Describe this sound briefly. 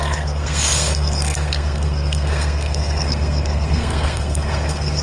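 Calico cat licking Churu lickable cat-treat paste from a squeeze tube: faint, irregular wet clicks of its tongue.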